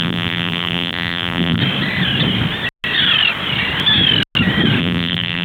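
A flock of seabirds calling faintly, many short rising-and-falling calls overlapping one another, over a low background wash. The sound drops out completely twice for a moment, about halfway through.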